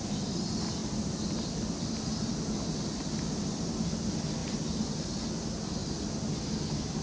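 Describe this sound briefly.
Steady outdoor street ambience: a low hum under a high, faintly pulsing insect drone.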